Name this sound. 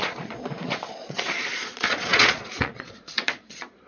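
paper packaging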